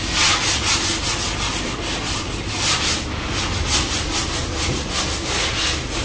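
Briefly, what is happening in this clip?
Sanding block rubbed by hand in quick back-and-forth strokes over a dried plaster patch on drywall, smoothing it and blending its edges into the wall.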